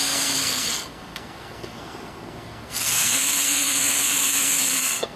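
Two long, hard blows of breath through a small inline micro-hydro turbine generator, each a rushing hiss with a faint low hum from the turbine that rises as it spins up and drops away as the blow ends. The turbine turns under breath alone, but only weakly.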